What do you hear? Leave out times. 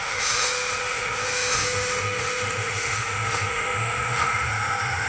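A machine running with a steady hum made of several held tones.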